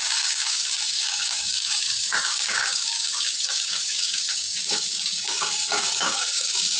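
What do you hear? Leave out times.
Hot oil sizzling in a stainless steel pan as chopped onions, green chillies and curry leaves fry with whole spices.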